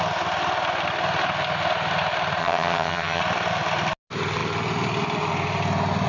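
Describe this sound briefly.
Small engine of a portable cement mixer running steadily at a constant speed.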